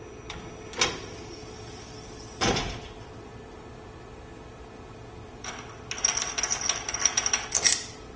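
Mechanical clicks and clunks from a pneumatically actuated fixture being operated: light clicks around half a second and a second in, and a heavier clunk near three seconds. About six seconds in comes roughly two seconds of rapid clattering with a high hiss over it.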